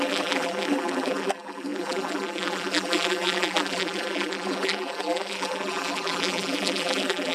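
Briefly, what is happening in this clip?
Many demolition-derby cars' engines running and revving together, their pitches rising and falling and overlapping as the cars accelerate and ram one another.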